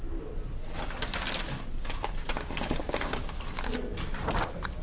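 Classroom with students writing: irregular light clicks and rustles of pens and paper, no one speaking.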